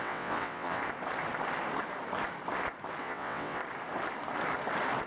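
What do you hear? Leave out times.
Large theatre audience applauding: dense, steady clapping without a break.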